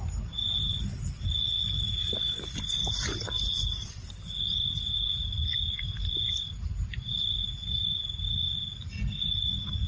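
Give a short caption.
Outdoor insect chirping: a high, steady-pitched buzz that switches on and off in repeated chirps, over a faint higher whine and a low rumble.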